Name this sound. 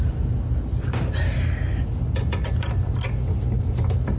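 socket wrench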